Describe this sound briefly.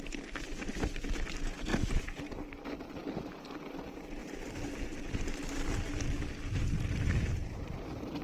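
Commencal mountain bike ridden over loose rocky scree: tyres crunching on stones and the bike rattling with constant small clicks, picked up by a camera mounted on the rider.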